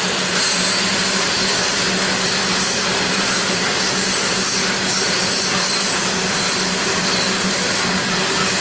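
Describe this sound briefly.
Loaded coal hopper wagons rolling past on steel rails: a steady, unbroken rumble and rush of wheels and bogies, with a low steady hum running through it.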